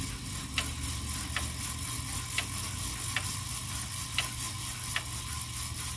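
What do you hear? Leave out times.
Cable-driven movement of a Howard Miller Haverhill grandfather clock ticking.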